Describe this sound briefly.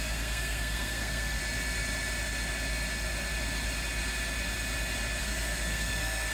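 Lockheed CF-104D Starfighter's J79 turbojet running on the ground at a steady setting, a loud steady roar with a high whine.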